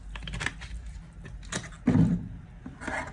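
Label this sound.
pouring water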